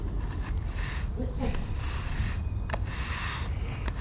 Nürtingen, Deutschland - Swabian 'Kehrwoche'
PCM-D50
...when it's our week to clean the communal areas